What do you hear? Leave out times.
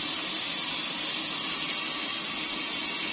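Band sawmill running, its blade sawing lengthwise through a large pine log: a steady, even mechanical noise.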